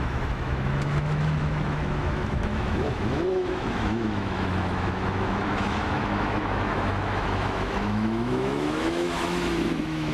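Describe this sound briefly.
Several supercar engines in turn, loud through their exhausts as the cars rev and accelerate away in traffic.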